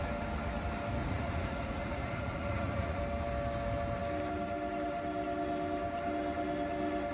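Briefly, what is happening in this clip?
Alarm siren sounding one steady, unchanging tone over a low noise.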